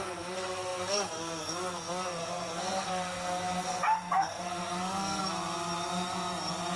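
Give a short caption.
Bichon Frise barking in short clusters of one to three barks, again and again, over the steady hum of a DJI Phantom 4 quadcopter's propellers, whose pitch shifts slightly as the drone moves.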